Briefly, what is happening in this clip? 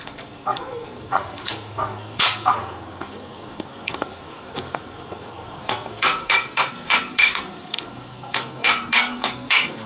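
Hammer striking a bicycle crank arm and bottom-bracket spindle, metal on metal with a short ring.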